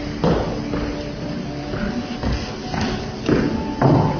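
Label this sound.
footsteps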